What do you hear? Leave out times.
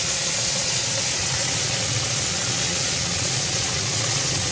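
Water draining through the plastic sink drain pipes and trap.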